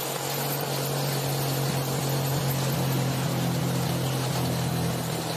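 Small motorcycle engine of a sidecar tricycle running steadily on the move, a constant low hum, with wind rushing over the microphone.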